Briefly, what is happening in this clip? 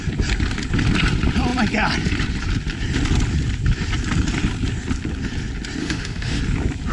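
Yeti mountain bike ridden fast down a dry, loose dirt singletrack: a steady rush of tyre and wind noise, broken by frequent sharp clatters and knocks as the bike goes over bumps and roots.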